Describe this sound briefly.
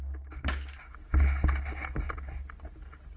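Suppressed AR-15 firing a string of about seven shots at irregular intervals, each a sharp crack heard through a GoPro mounted on the rifle's rail. A low rumble swells after several of the shots and fades between them.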